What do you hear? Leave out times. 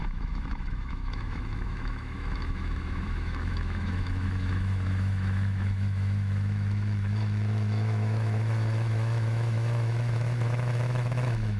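Honda Dax 70cc's small single-cylinder four-stroke engine running steadily while riding.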